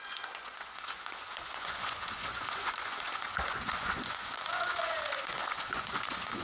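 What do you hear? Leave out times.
Mountain bike rolling fast over dry fallen leaves and twigs: a steady rustling hiss of tyres in the leaf litter with constant crackles, clicks and rattles from the bike.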